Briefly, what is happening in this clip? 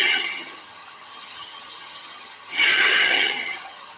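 A man breathing deeply and audibly.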